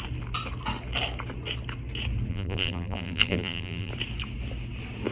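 A person chewing and biting food close to the microphone: a scatter of small wet clicks and smacks of mukbang eating.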